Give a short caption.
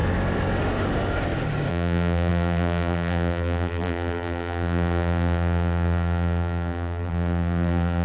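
ATV engine running under way, its pitch rising and falling again and again as the revs change.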